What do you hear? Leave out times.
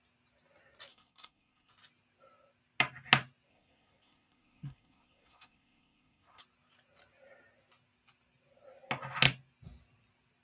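Irregular clicking and tapping from typing and handling things at a desk.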